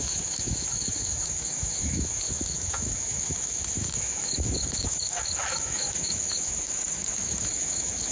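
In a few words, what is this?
cricket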